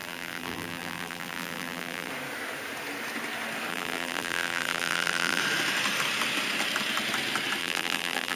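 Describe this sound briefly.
Model train running along the track: a rushing hiss with quick clicking of wheels over the rails.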